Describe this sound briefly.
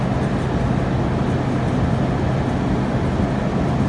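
GE 5500 BTU window air conditioner running while it cools: a steady rush of fan air with a low, even hum underneath.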